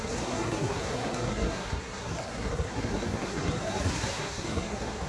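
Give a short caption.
Whitewater rapids rushing loudly and steadily around a tandem inflatable kayak, with waves splashing over the bow as it runs through them.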